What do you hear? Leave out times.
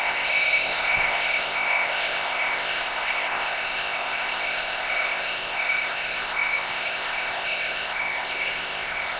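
Electric heat gun running steadily: a rush of blown air with a high, steady fan whine, as it heats and shrinks heat-shrink tubing.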